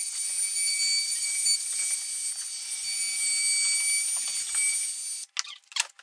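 A handheld cordless power tool runs with a steady high-pitched whine, then cuts off abruptly near the end, followed by a few short clicks.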